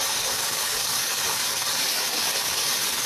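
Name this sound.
plastic bag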